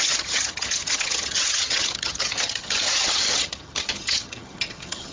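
Thin clear plastic sleeve crinkling and rustling as a receiver antenna is slid out of it, with many small sharp crackles; the rustling is busiest for the first three or so seconds and thins to scattered clicks near the end.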